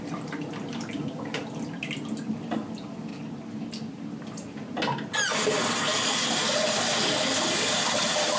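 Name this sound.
water tap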